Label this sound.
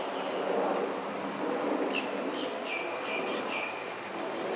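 outdoor ambience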